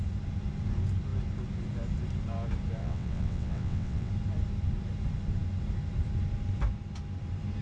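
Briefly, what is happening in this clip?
Airliner cabin noise.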